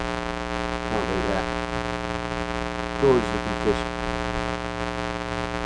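A steady electrical hum with many overtones. A man's voice makes two short sounds, about half a second in and again past the middle, the second one louder.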